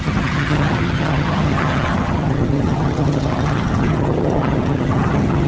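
Wind buffeting the microphone of a camera riding on a moving bicycle: a steady, loud low rumble.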